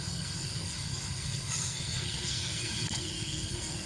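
Insects chirping in a steady high rhythm, about two to three pulses a second, over a low steady rumble, with one sharp click about three seconds in.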